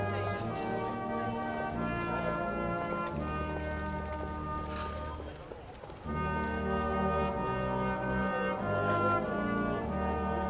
København K, København, Danemark - Orchestra
Danish orchestra in the street, Zoom H6
København K, Denmark, 15 December 2016